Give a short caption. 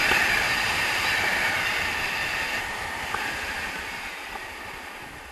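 Wind rushing steadily over the microphone of an action camera held on a selfie stick in flight on a tandem paraglider.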